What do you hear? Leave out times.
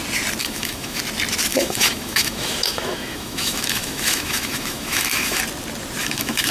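Paper flowers and lace crinkling and rustling as they are handled and pressed onto a handmade card.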